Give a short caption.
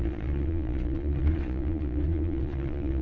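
Airliner cabin noise while taxiing: a steady low rumble from the engines and rolling gear, with a constant hum running through it.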